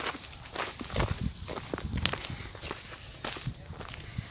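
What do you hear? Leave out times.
Footsteps of a person walking on a gravel dirt road: short, uneven steps, each with a dull thud.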